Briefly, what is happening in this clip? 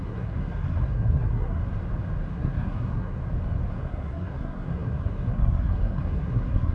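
A ship's engine droning steadily across the water, under a low rumble that swells and eases in gusts.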